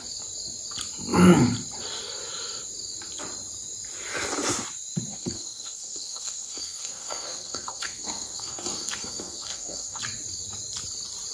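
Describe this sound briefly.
Close-up eating sounds of pork ear and rice eaten by hand: irregular wet chewing and lip-smacking clicks.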